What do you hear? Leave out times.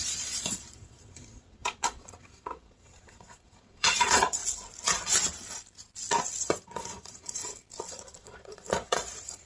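Close-up handling noises: irregular scratches, clicks and tearing of material in on-and-off spells.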